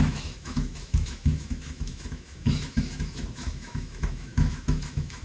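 Oiled hands pressing and patting a ball of paratha dough flat on a countertop: a run of soft, dull thumps, two or three a second, unevenly spaced.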